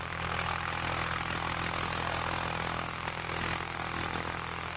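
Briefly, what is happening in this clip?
A steady engine drone, a low even hum with a rushing noise above it, holding at the same level throughout.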